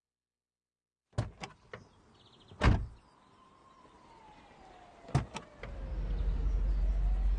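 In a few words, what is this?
car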